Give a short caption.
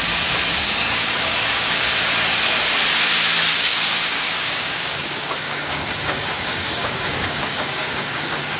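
Narrow-gauge steam locomotive running with a steady hiss of steam and exhaust.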